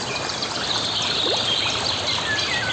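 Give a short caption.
Shallow river flowing over a stony bank, with a steady babbling of water. Small birds chirp and sing over it.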